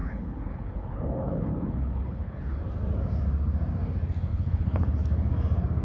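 Airliner passing overhead: a steady low rumble that grows louder about two-thirds of the way through.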